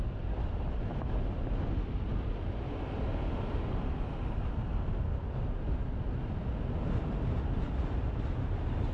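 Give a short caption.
A car driving along a road: a steady low rumble of engine, tyres and wind.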